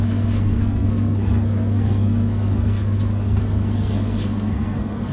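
Steady low electrical hum of a refrigerated fish display counter, with a few faint ticks and rustles on top.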